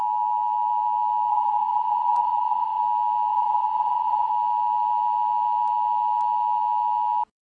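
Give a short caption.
Emergency Alert System signal.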